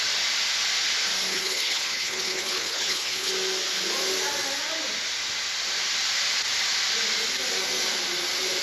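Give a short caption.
Stick (shielded metal arc) welding arc on steel plate, giving a steady hissing crackle as the electrode burns.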